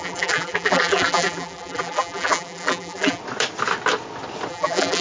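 Irregular sharp clicks and light knocks of a ballast's fibreglass circuit board being worked by hand out of its metal casing, the board edges knocking against the sheet metal.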